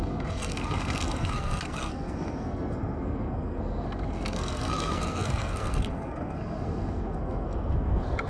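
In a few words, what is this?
fishing reel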